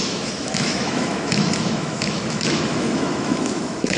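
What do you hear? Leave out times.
Scattered sharp knocks and thuds in an echoing racquetball court.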